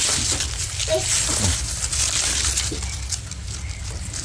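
Irregular crackling and rustling of fodder in a cow's feed trough as the cow feeds, over a steady low hum.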